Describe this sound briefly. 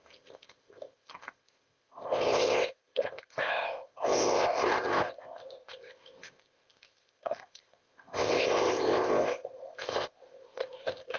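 Close-miked eating: crisp crunching and wet chewing of soup-soaked rice and cubed radish kimchi, with about half a dozen short slurps off a wooden spoon standing out.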